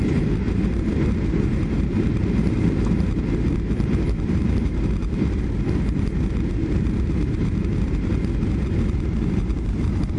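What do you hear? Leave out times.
Steady low rumble of Boeing 757-200 cabin noise, engines and airflow heard from a window seat, as the airliner descends toward landing.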